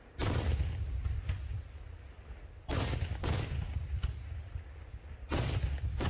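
Daytime aerial fireworks shells bursting overhead: five loud booms, one on its own and then two pairs about half a second apart, each trailing off in an echoing rumble, with a couple of smaller pops between them.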